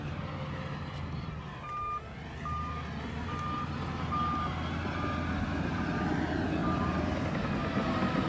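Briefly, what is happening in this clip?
Heavy diesel earthmoving machinery running steadily.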